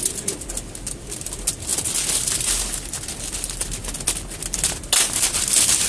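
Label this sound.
plastic packaging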